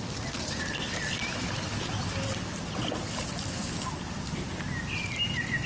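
Outdoor background noise with light rustling and small clicks as a coypu noses at the camera, and a few short high chirps about five seconds in.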